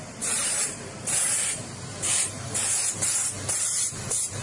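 Handheld steam nozzle of a Bieffe Scarpavapor steam cleaning machine spraying in short, repeated bursts of hiss, about two a second, as it is worked over a leather motorcycle suit.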